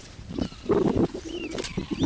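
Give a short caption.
White stork nestlings calling in the nest: a run of high, squeaky gliding calls.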